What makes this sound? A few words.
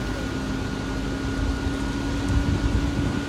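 blower fan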